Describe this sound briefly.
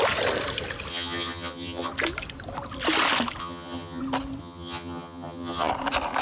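Water splashing and sloshing as a plastic toy dump truck is pulled up out of murky water.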